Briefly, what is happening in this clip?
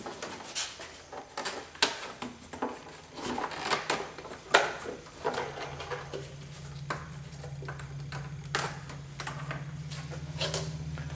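Clicks, knocks and clattering of plastic parts and a screwdriver as the air filter housing on a BMW M62 V8 is unclipped and its lid taken off.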